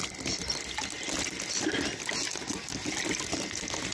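Irregular light slapping and pattering of freshly caught yellowtail scad flapping on wet wooden jetty boards.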